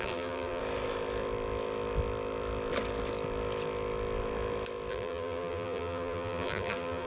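A steady electrical-sounding hum made of several even tones, with a few light, sharp clicks scattered through it as fishing pliers work a hook out of a largemouth bass's mouth.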